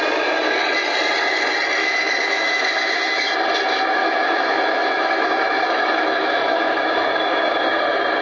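KISS model of a Rhaetian Railway Ge 6/6 electric locomotive running, its ESU sound decoder playing a steady electric-locomotive running sound through the model's speaker.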